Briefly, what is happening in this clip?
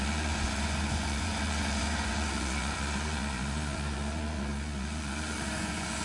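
Crawler excavator's diesel engine running steadily as it digs.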